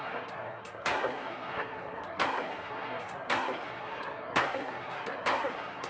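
Tokarev TT-33 pistol firing 7.62x25mm rounds in a steady string: seven sharp shots about a second apart, each leaving a short echoing tail.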